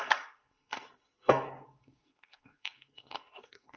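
A tarot deck being shuffled by hand: a few quick card-slapping strokes, a louder single tap about one and a half seconds in, then faint ticks of the cards being handled.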